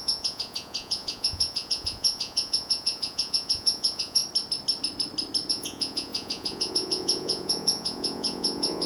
Soundscapes > Nature
Backyard squirrel
A red squirrel makes some noise on top of a fence in a backyard in the Riverdale neighbourhood in Whitehorse, Yukon on a quiet August night. This is a VERY familiar sound to anyone who lives in the area. At one point, it sounds like there are actually TWO squirrels, but only one was visible. Maybe it had magical vocal powers. Recorded on a Zoom H2n in 150-degree stereo mode.
squirrels, outdoor, whitehorse, chatter, red-squirrel, riverdale, field-recording, yukon